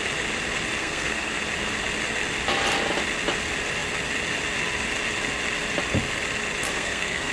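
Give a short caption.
Croissant dough cooking inside a closed waffle maker: a steady hiss.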